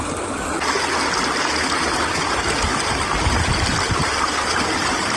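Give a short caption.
Stream water rushing steadily, a dense even hiss with no break.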